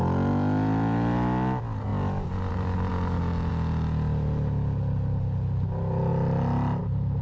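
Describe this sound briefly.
Harley-Davidson V-Rod's V-twin engine through Ground Pounder drag-pipe exhaust, opened up under hard acceleration.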